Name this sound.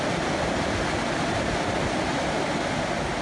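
rain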